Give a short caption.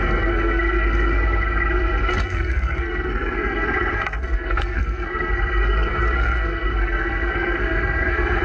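Motorcycle engine running at a low, steady idle.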